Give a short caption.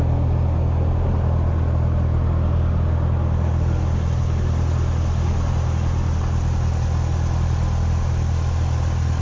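Cessna 172 SP's four-cylinder Lycoming IO-360 engine and propeller running steadily, heard from inside the cabin.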